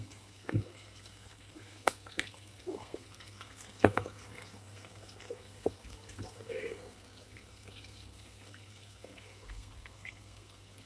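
Chicken pieces frying in a pan: a faint sizzle with a few sharp pops, the loudest about two and four seconds in, over a low steady hum.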